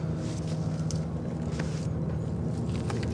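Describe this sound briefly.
A steady low drone made of several held low tones, with a few faint clicks over it.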